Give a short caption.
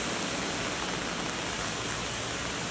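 Steady hiss of heavy rain and water on a flooded road, with a low drone of vehicle engines beneath it.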